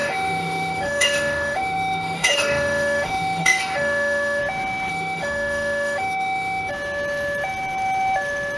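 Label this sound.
crossing alarm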